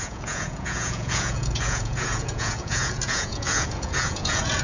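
Aerosol can of silver spray paint sprayed in short, rapid puffs, about three hisses a second, as a topcoat goes over primed plastic parts. There is a single knock about four and a half seconds in.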